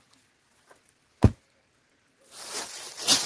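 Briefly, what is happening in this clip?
Dry leaf litter crackling and soil scraping as a small hole is dug with a hand tool.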